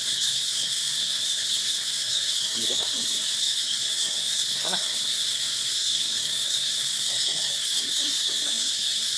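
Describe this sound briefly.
Steady high-pitched drone of insects in the surrounding vegetation, even and unbroken.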